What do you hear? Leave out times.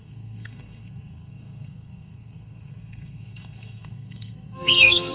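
Steady high-pitched chorus of insects, such as crickets.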